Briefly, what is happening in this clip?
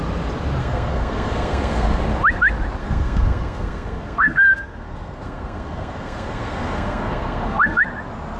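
A person whistling to call a cat.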